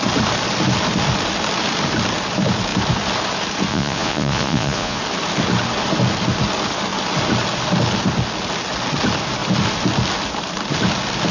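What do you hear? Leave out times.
Heavy rain hitting a car's roof and windshield, heard from inside the cabin: a steady hiss over a dense, irregular patter of low thuds from large drops.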